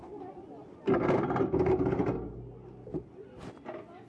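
Muffled voices close to a phone's microphone, with cloth rubbing over it as the phone is handled; the loudest stretch comes about a second in and lasts just over a second, followed by a few sharp clicks.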